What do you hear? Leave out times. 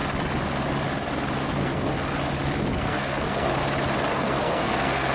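Airbus AS350 B1 Écureuil helicopter running on the ground after landing, its Turbomeca Arriel turbine and main rotor turning at a steady loud level.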